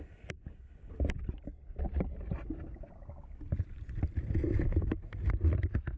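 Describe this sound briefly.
Shallow water sloshing and splashing around a waterproof camera as it is brought up to and through the surface, with gurgles and sharp knocks.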